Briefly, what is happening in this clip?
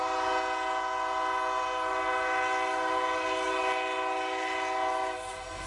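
Autorack freight cars rumbling past.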